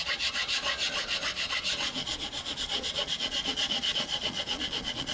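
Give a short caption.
Hand file rasping back and forth across a wooden block in quick, even strokes.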